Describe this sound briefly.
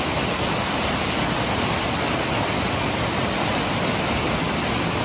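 Shallow river water rushing and churning over rocks in a steady, unbroken roar of noise.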